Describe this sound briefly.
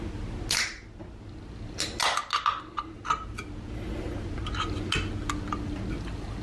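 A soda can and ice in a glass: sharp clicks and clinks.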